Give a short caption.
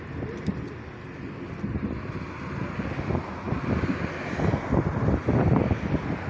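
Wind gusting on the phone's microphone over steady road traffic noise.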